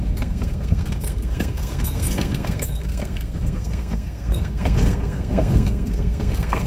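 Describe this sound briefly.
UAZ 452 van driving slowly down a rough dirt track: a steady low engine and drivetrain rumble under frequent knocks and rattles from the body and loose items as it goes over bumps.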